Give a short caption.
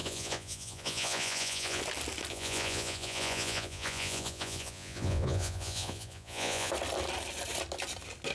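Hands crushing and crumbling a dried slab of reformed gym chalk: a continuous crunching with many small sharp crackles and clicks as chunks break apart and powder is pressed down.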